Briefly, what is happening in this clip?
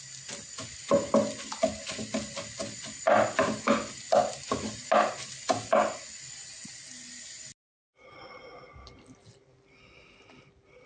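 Wooden spatula knocking and scraping against a non-stick frying pan while stirring a thick tomato-and-meat macaroni sauce. It starts with a run of loud knocks over a steady hiss.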